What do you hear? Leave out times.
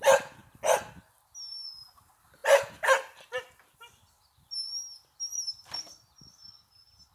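Short, loud animal calls come in quick runs of two to four, repeated several times, over faint, high, falling peeping from week-old ducklings.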